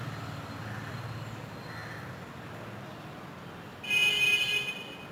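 Steady low background rumble, with a short high-pitched call made of several steady tones about three and a half seconds in, lasting about a second.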